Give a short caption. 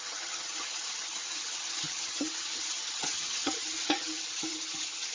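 Hot oil sizzling steadily as a potato-and-egg batter is tipped into a frying pan.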